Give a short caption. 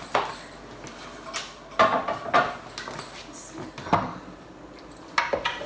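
A spatula scraping and knocking against a wok as curry is scooped out into a ceramic serving dish: irregular clinks and scrapes.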